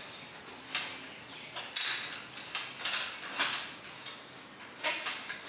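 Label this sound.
bicycle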